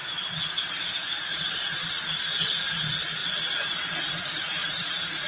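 Jalebis frying in hot oil in a shallow pan: a steady sizzle with faint crackles.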